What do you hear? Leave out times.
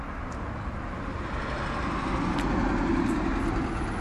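Passing road traffic.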